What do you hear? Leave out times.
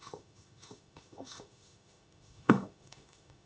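A frozen sponge being squeezed and crushed by fingers, its ice crunching and crackling. A few faint clicks come first.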